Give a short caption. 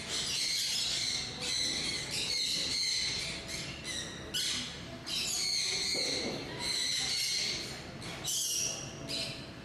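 Birds calling over and over, a dense run of harsh squawks and chirps that keeps going throughout, with a faint murmur of voices beneath.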